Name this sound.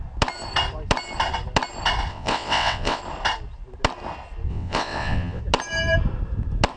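gunshot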